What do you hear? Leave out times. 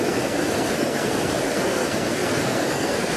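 Fast mountain river rushing over rocks.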